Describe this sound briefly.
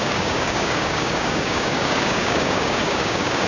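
Steady, even rushing hiss that does not rise, fall or break, with no bangs or bursts in it.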